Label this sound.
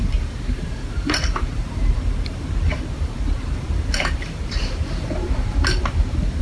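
sock machine needles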